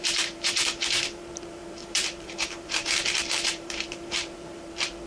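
Plastic 4x4 speedcube being turned fast by hand: rapid runs of clicking layer turns in quick bursts, with a few single turns and a short pause near the end. This is the OLL parity algorithm being executed during the 3x3 stage of a Yau-method solve.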